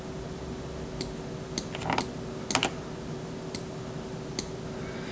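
Scattered computer mouse and keyboard clicks, about six spread over a few seconds, over a faint steady hum.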